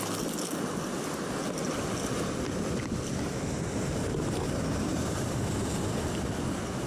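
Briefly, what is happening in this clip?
Rough sea surging and washing over shoreline rocks, with wind buffeting the microphone.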